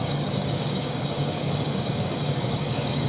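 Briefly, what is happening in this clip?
Steady background hiss with a low hum and no distinct events: room noise.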